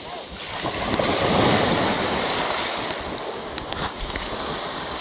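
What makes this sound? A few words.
ocean waves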